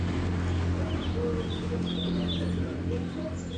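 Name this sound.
duckling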